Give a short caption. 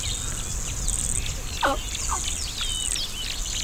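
Birds chirping in grassland: many short high chirps throughout.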